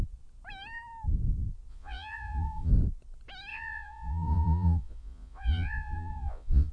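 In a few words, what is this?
cat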